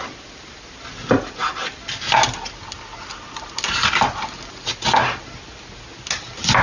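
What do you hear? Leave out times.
Chef's knife chopping red bell pepper on a wooden cutting board.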